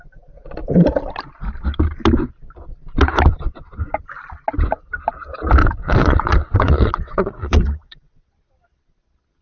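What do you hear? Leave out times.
Water splashing and sloshing against a waterproof camera, with sharp knocks and clicks, as a speared fish is lifted out of the shallow river and handled.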